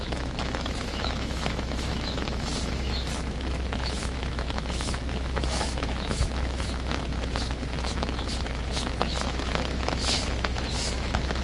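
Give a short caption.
Water splashing and dripping, with many small sharp ticks, over a steady background hiss and low rumble.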